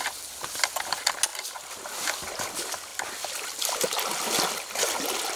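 Water splashing and trickling as people wade through a shallow stream, with many irregular small splashes and clicks.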